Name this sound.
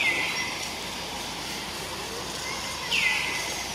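bird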